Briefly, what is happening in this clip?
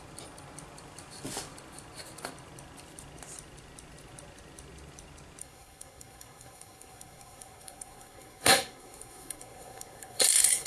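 Soviet ChS panel clock's knurled bezel being turned by hand.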